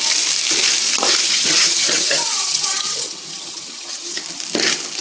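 Grated coconut frying and sizzling in hot oil in a metal kadai, stirred with a steel spoon that clicks and scrapes against the pan several times. The sizzling eases about three seconds in.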